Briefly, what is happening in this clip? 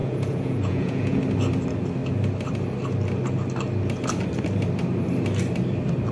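Close-miked chewing of a mouthful of rice: soft, scattered mouth clicks over a low steady hum.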